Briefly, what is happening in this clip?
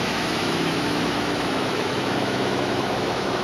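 Boat engines running steadily under a broad rush of wind and water, as a fishing boat motors past close alongside.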